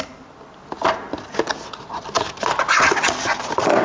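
Cardboard packaging being handled as a box is opened and its white paper insert pulled out: rustling and scraping with a few sharp clicks and snaps, the loudest near the end.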